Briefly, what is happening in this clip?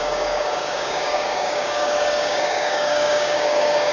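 Electric hair dryer running continuously: an even rushing blow of air with a steady motor whine, the loudness wavering a little.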